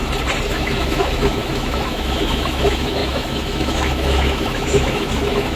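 Water trickling steadily, with small drips and splashes dotted through it.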